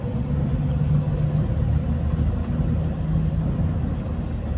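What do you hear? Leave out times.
Car engine and road noise heard from inside the cabin while driving: a steady low hum.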